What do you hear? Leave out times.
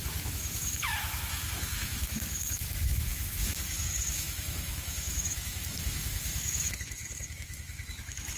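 Outdoor ambience.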